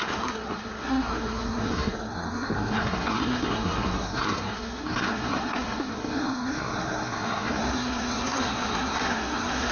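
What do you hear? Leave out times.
Caterpillar 312 hydraulic excavator's diesel engine running steadily under load as it works, with rocks and dirt clattering and thudding into a steel dump-truck bed several times.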